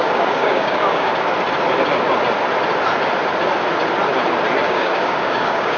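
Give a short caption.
Steady babble of many voices in a crowded hall, with a model train running along the layout's track.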